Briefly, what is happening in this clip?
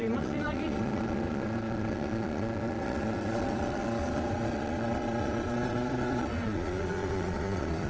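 Kawasaki Ninja RR 150's two-stroke single-cylinder engine running steadily under way, heard from the rider's seat.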